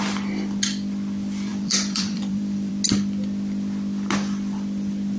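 Pliers and small metal fishing-rig parts being handled, giving about five short, sharp clicks, the loudest a little over one and a half seconds in, over a faint steady hum.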